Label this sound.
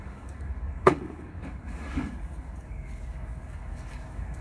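pruning shears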